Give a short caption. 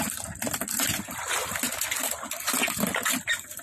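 Shallow water splashing and sloshing irregularly as a person wades through it and drags a hand landing net to scoop fish.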